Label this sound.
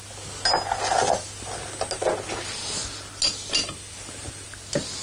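spanner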